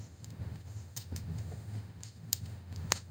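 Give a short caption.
Wood fire crackling in a stone fire pit, with sharp irregular pops and snaps.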